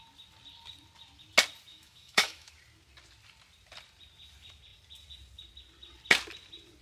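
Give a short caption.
Large knife chopping through a stingray onto a wooden block: four sharp chops at uneven intervals, with a few fainter taps between.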